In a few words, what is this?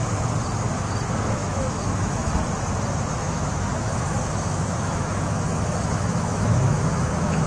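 streetcar engine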